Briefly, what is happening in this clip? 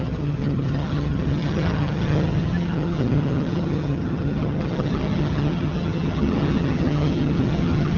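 Dirt bikes racing off-road: a constant rushing noise with engines revving and easing off.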